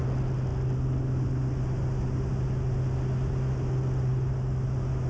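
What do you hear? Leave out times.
A Mooney M20K's turbocharged Continental TSIO-360 engine and propeller running at takeoff power through the takeoff roll and climb-out, heard from outside the cabin near the propeller. It is a loud, steady drone with a strong low hum.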